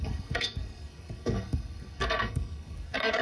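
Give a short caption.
Golden retriever puppy biting and mouthing at a glass door, its teeth clicking and squeaking on the glass in a string of short bursts.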